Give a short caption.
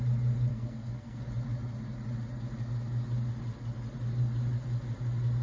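1967 Ford Mustang GT's 390 cubic-inch S-code big-block V8 running at a steady idle through its dual exhaust, a low, even engine note.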